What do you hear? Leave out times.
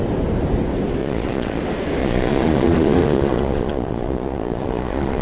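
Small Lake Superior waves breaking and washing over a pebble beach.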